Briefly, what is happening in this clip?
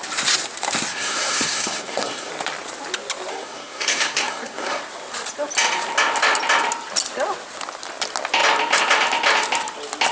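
A horse walking on a dirt arena: soft, irregular hoof footfalls with occasional sharper knocks.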